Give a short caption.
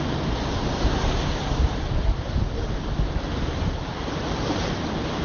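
Wind buffeting the microphone on the deck of a moving river boat: a steady, loud rushing with heavy, uneven low rumble.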